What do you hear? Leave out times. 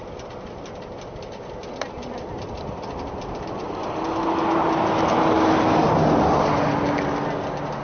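Road traffic passing: a rushing tyre-and-engine noise swells and fades in slow waves.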